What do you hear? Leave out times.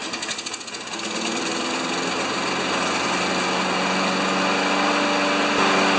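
Briggs & Stratton Quantum flathead engine on a Sears push mower running just after being started.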